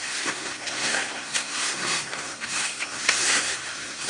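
An aluminium sandbag-filling scoop and a shovel scraping into a pile of sand, with sand pouring into woven plastic sandbags in quick, irregular strokes.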